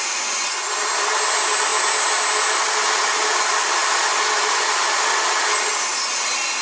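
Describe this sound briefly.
Table saw cutting plywood: the saw runs steadily under load as the boards are pushed through the blade.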